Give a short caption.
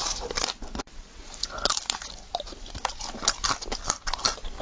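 Close-miked biting and chewing of a chocolate-coated ice cream bar: the hard chocolate shell cracks and crunches in quick, irregular clicks as it is bitten and chewed, with wet mouth sounds.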